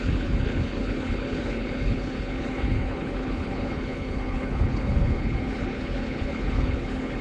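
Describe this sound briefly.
Wind buffeting the microphone over a steady droning hum.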